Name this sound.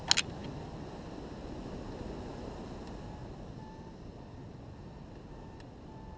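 wind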